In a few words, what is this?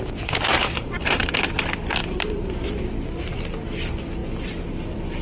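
plastic bag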